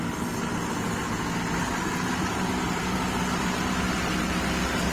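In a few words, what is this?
combine harvester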